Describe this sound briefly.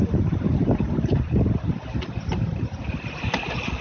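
Street traffic noise with wind buffeting the phone's microphone and a few handling clicks early on.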